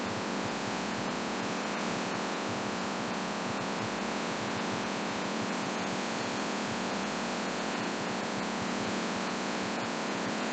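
Laminar flow hood blower running: a steady rush of air through the filter, with a low hum and a few faint scattered clicks.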